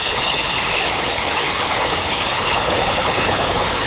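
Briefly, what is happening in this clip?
A JR Freight container train hauled by an EF210 electric locomotive passing.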